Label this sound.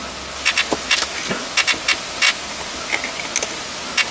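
alligator clips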